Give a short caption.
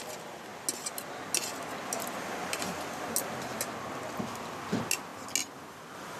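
Spoons and forks clinking and scraping against plates, many short sharp clicks scattered throughout.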